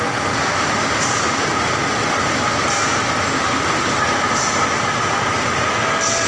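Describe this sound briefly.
Hot steel re-rolling mill running.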